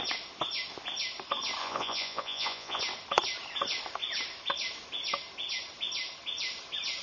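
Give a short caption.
Forest birds calling.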